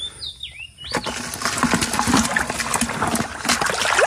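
Splashing and slapping in shallow muddy water, with many sharp wet smacks, starting about a second in after a few high chirps.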